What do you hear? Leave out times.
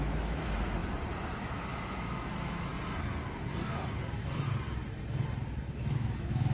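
Small motorcycle's engine running as it rides along, its pitch stepping up and down with the throttle.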